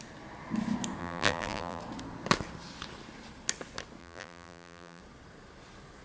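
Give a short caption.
Handling noise: scattered faint clicks and knocks as a camera is set down on carpet and a CZ 122 .22 pistol is picked up.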